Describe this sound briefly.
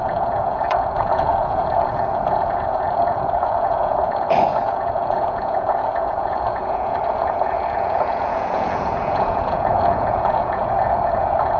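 Steady, muffled rush of wind and tyre noise from a bicycle riding along a paved street, heard from a handlebar-mounted camera, with four short sharp clicks scattered through it.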